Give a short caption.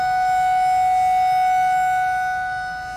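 Federal Signal 2001-SRNB rotating electromechanical outdoor warning siren sounding a steady single tone during a routine test.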